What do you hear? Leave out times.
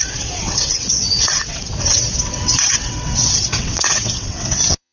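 Hand tossing turmeric-coated river snail meat in a stainless steel bowl.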